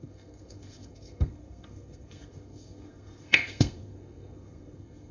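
Three short, sharp clicks from handling a plastic squeeze bottle and a metal spoon over a glass bowl: one about one and a half seconds in, then two in quick succession near four seconds in.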